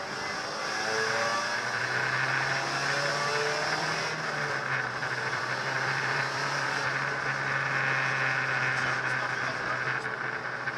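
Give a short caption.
Hyundai Accent rally car's engine running hard under load, heard inside the stripped cabin, its note rising and falling as the car is driven and shifted.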